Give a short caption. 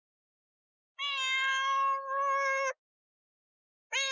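Domestic cat meowing again and again.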